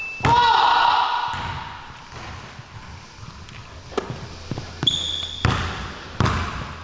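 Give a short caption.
A basketball dribbled on a hardwood court, bouncing over and over, with rubber-soled sneakers giving short high squeaks as the players cut and change direction. It echoes in a large indoor gym.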